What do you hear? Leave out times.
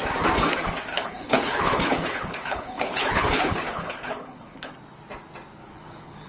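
Briggs & Stratton lawn mower engine being pull-started with the recoil rope, cranking over in several surges without staying running.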